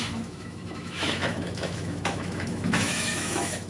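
Metal case of an automatic voltage regulator being moved and handled on a wooden workbench: several bursts of scraping and knocking, over a steady low hum.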